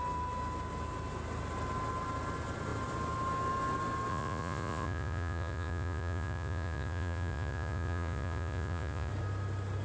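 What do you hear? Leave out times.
AS350 helicopter's turboshaft engine and rotor running.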